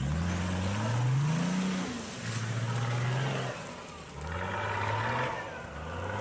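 A motor-vehicle engine revving several times, its pitch climbing on each rev, holding steady for about a second midway, then climbing again before fading out near the end.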